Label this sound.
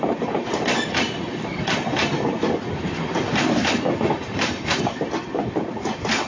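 train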